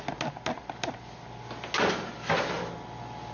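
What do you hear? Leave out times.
Metal baking sheet set onto a wire oven rack and pushed in, giving a series of sharp clanks and knocks at uneven intervals, over a steady faint hum.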